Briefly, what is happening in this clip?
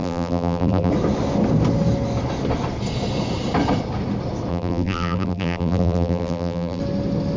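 An S-Bahn train heard from inside the carriage, running on the rails with knocks and rattles from the wheels over the track.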